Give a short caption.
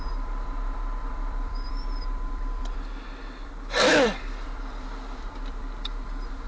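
Steady running noise of a car on the road, heard from inside the cabin.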